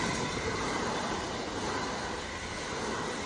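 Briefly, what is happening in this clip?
Electric multiple-unit suburban train running past close along the platform.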